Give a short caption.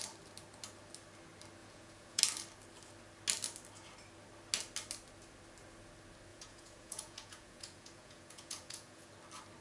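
Lock pick clicking and scraping against the wafers inside a Bricard Bloctout wafer-tumbler lock cylinder as it is picked under tension: irregular small metallic ticks, singly and in quick clusters.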